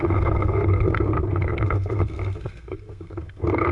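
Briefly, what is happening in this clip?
Paintball markers firing.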